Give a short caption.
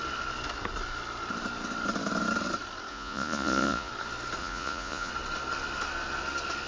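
Two-stroke dirt bike engine revving up and down again and again while riding, with knocks and clatter from the rough trail.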